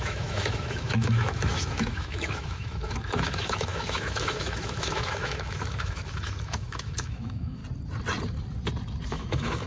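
Live crabs tumbling into a plastic basin with a little water, then their shells and legs clicking and scraping against the plastic in small scattered taps. Two sharper knocks stand out, about one and about three seconds in.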